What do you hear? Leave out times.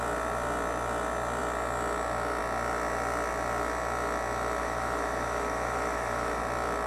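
Mastercool 69110 A/C refrigerant recovery machine running steadily, its compressor pulling refrigerant out of a car's A/C system into a recovery tank, with an even pulsing hum.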